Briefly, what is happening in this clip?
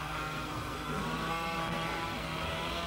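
Motor vehicle engine running, its pitch falling and rising as it slows and speeds up.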